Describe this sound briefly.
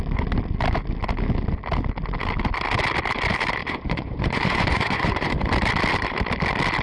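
Off-road skateboard wheels rolling fast over gravel, picked up close to the board: a loud, constant rumble and rattle mixed with wind on the microphone.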